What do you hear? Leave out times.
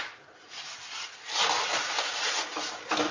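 Paper towel rustling and crinkling as it is laid into a plastic colander on a saucepan and pressed down by hand, in irregular bursts.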